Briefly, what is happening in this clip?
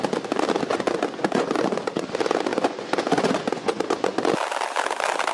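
Fireworks display going off in a dense run of rapid pops and crackles.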